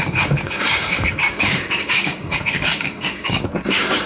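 Chihuahua puppy breathing in quick, short puffs with its nose down on a crocheted blanket.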